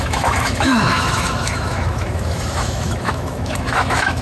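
A person climbing out of a cold-plunge tub, with faint splashing and dripping water, a short breathy vocal sound about a second in, and two sharp taps near the end.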